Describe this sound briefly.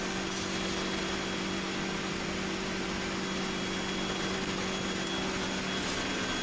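Steady drone of the cone calorimeter's exhaust blower: a hum with a thin high whine over a rushing air noise.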